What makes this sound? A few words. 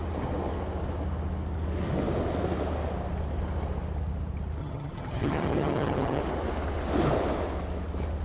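sea waves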